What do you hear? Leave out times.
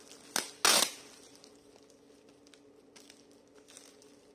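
Packing tape pulled off a handheld tape dispenser in a few short, loud rips.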